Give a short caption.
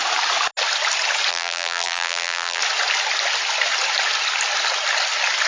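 Water rushing steadily through a breach in a small mud dam and spilling into a shallow pool, like a small stream.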